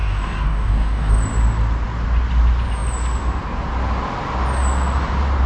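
A motor vehicle passing on a wet city street: a low engine rumble with tyres hissing on the wet road, the hiss swelling about four to five seconds in.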